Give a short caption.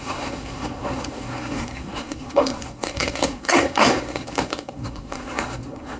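Plastic and foam packing wrap crinkling and tearing as it is pulled and folded off a boxed part, in irregular bursts.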